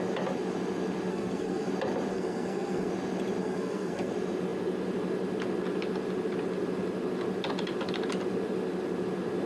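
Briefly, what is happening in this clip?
Computer keyboard keys tapped in two short runs, with a few single sharp clicks spread through, over a steady machine hum.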